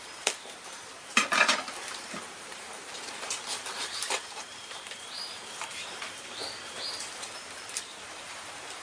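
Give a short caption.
Kitchen knife cutting a raw cabbage head on a wooden chopping board: separate sharp cuts and knocks at irregular intervals, over a steady hiss.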